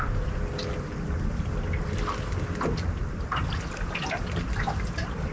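Water lapping against a boat's hull in short, scattered splashes and drips, over a low rumble of wind on the microphone.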